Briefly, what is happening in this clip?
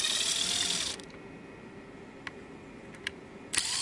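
Small electric screwdriver running in four short bursts, its motor whine rising and falling in pitch each time, as it backs out the housing screws of a DeWalt 12V cordless screwdriver. Faint clicks of handling come between the bursts.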